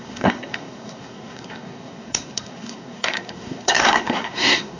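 Small hard plastic parts of a Bandai G-Frame Gundam figure being handled: a few sharp clicks spread over the first three seconds, then a short burst of clattering near the end.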